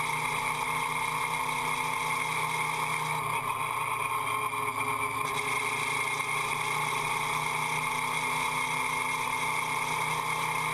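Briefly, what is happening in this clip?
Motorcycle engine running at steady revs over a constant rush of wind and road noise, picked up by a camera mounted low on the bike beside the footpeg.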